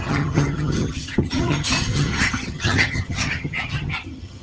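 Small dogs play-fighting: dog noises and scuffling in irregular bursts, with a short loud burst near the end.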